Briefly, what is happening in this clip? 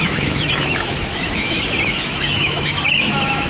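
Many birds chirping and calling at once, short overlapping calls.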